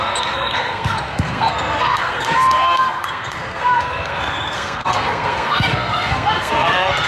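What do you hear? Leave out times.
Indoor volleyball play in a large hall: sharp ball hits and shoe squeaks on the court over a steady din of shouting players and spectators.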